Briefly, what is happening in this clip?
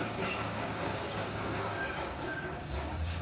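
Crawler bulldozer's diesel engine running under load while its steel tracks squeal and clank as it pushes rock fill.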